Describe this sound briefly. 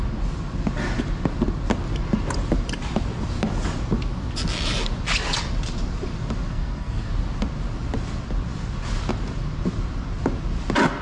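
A plastic squeegee and hands working wet paint protection film on a car bumper: scattered light clicks and taps and a few short hissing swishes.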